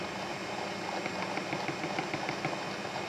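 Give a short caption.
Electric stand mixer running steadily, its beaters whirling through sponge-cake batter with a steady motor whine.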